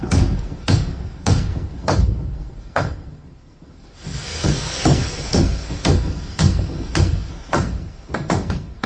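Hammer striking nails into wooden wall framing, with steady blows about two a second. The blows pause for about a second around three seconds in, then resume, with a few quicker taps near the end.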